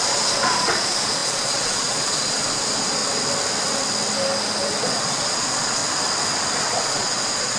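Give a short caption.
A chorus of insects singing outdoors.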